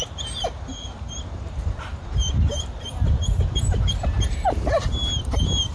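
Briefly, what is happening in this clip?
German shepherd puppies whining: many short, high-pitched whimpers over and over.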